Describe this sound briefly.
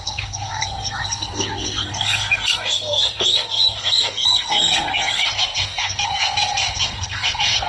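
Frogs and birds calling together.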